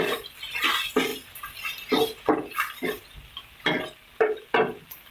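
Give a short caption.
A spatula scraping and knocking against a nonstick frying pan as ground pork is stirred and fried.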